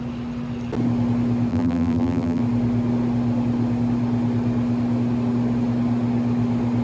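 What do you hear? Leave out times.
A steady low hum with an even noise over it, like a fan or a small motor running.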